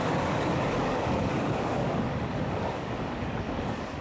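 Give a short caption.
Trains at a station.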